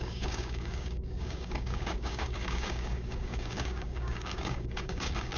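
Plastic courier bag crinkling and crackling as it is handled and cut open with small scissors, in an irregular run of crackles that grows busier near the end.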